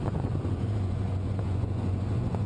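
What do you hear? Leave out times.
Cessna Aerobat's engine and propeller running at low power while the plane rolls along the runway, heard from inside the cockpit as a steady low drone.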